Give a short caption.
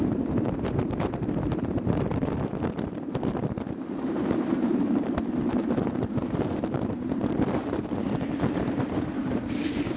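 Wind rushing over the microphone and the steady roll of longboard wheels on asphalt during a fast downhill run.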